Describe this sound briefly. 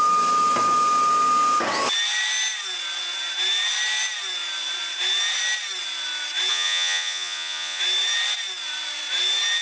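Stanley STST1825 benchtop table saw running and ripping 9 mm MDF into strips.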